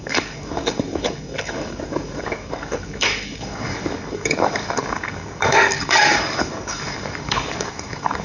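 Close-up eating sounds of pancit canton noodles: soft chewing and wet mouth noises, with a sharp click about three seconds in and a louder run of slurping and smacking about two-thirds of the way through.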